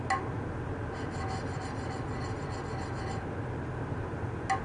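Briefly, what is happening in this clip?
Ultrasonic probes running in a small stainless steel tray of water, over a steady low hum.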